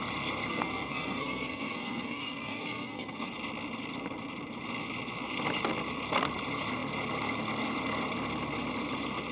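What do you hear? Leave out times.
Dune buggy's engine running steadily as it drives over a rough dirt track, with scattered sharp knocks and rattles from the bumps, picked up by a camera mounted on the buggy's front.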